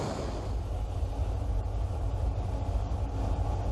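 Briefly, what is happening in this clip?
Diesel freight trains passing at trackside: freight cars rumbling and clattering over the rails.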